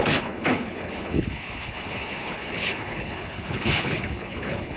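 About five faint clicks and knocks, spread over a few seconds, from a person climbing into a Mercedes 450SL's driver's seat through the open door. The engine is not yet running.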